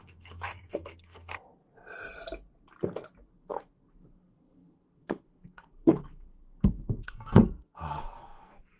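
A person's wet mouth clicks and sharp breaths, with hissing exhales against the burn of extra-spicy fire noodles. Gulps of water from a glass come in the middle.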